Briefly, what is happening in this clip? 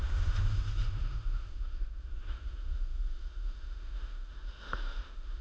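Wind buffeting a pole-mounted action camera's microphone while snowboarding downhill, mixed with the hiss of the board sliding over snow.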